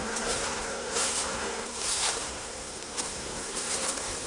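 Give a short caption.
Honeybees buzzing in flight around their hives on a cleansing flight, many bees passing close with wavering, rising and falling buzz tones, and with frequent short clicks.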